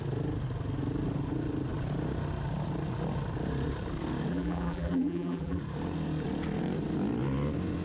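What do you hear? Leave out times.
Enduro motorcycle engine running under load, its pitch rising and falling again and again as the throttle opens and closes.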